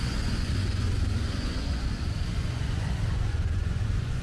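Street motor traffic close by: vehicle engines giving a steady low rumble.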